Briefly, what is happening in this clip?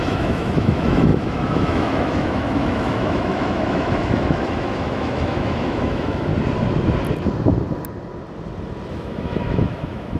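Japan Airlines Boeing 787 jet airliner passing low overhead on landing approach, gear down. Its engines make a loud rushing noise with a faint whine that sinks slightly in pitch.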